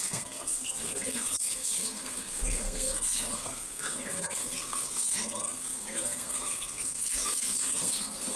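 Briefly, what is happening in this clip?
Water from a bathroom sink tap running and splashing as a face is washed by hand.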